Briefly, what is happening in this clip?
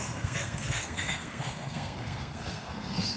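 Double-stack intermodal freight cars rolling past: a steady rumble of steel wheels on rail.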